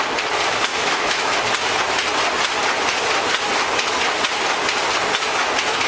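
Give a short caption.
Power Jacquard loom with a punched-card chain weaving at speed: a steady, rapid mechanical clatter that never lets up.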